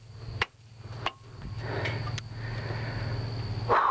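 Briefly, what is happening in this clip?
Shovel packing down backfilled soil.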